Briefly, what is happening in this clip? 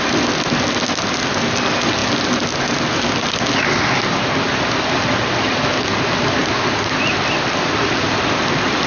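Snakehead fish sizzling on a hot stone slab over embers.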